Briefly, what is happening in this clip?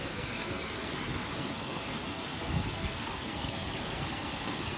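Steady rush of falling water, loud and unbroken.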